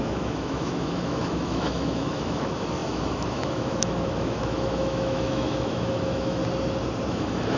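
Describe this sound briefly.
Steady low rumble of an engine running at a distance.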